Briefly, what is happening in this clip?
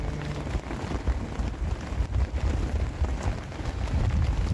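Steady rain pattering, a dense hiss of fine drops with a low rumble underneath.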